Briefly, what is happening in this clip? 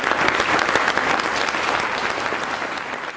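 Audience applauding.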